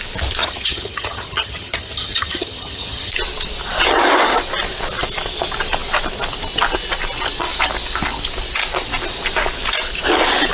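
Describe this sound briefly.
A person slurping and chewing noodles close to the microphone, with many small wet mouth clicks. There are two longer slurps.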